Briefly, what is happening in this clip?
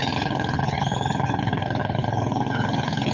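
A small wooden fishing boat's engine runs steadily as the boat passes and heads away, fading gradually.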